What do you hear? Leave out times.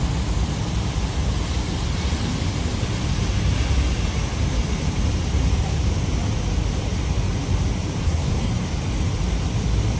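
Park lawn sprinklers spraying a fine mist, a steady, even hiss of water spray over a low rumble.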